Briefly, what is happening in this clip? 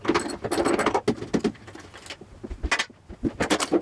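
Irregular knocks, clicks and rustling as a rear spoiler is worked loose from a detached car trunk lid by hand, with a hand tool at its single mounting bolt.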